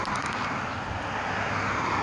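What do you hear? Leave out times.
A passing vehicle.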